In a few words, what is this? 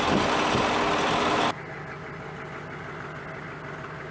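engine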